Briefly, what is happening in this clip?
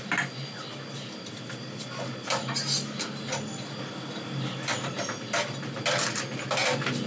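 Rapid clacking of a rolling pin against a rolling board as chapati dough is rolled out.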